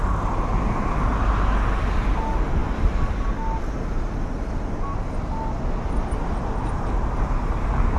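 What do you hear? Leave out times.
Road traffic on a wide city road: a steady rumble of cars and buses passing.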